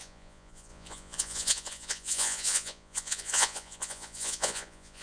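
Foil wrapper of an Upper Deck hockey card pack crinkling and tearing as it is ripped open. A dense run of sharp crackles starts about a second in and stops near the end.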